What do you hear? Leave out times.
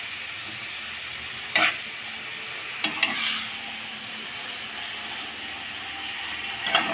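Roasted vermicelli sizzling in a hot, oiled nonstick kadai as water goes in, stirred and turned with a steel spatula.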